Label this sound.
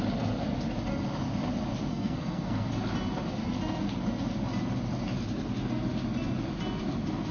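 gas torch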